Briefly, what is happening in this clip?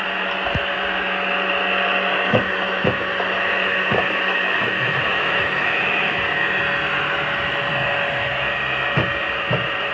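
Pure Clean robot vacuum running on carpet: a steady whir from its suction fan and brush motors with a constant hum under it. A few light knocks are scattered through.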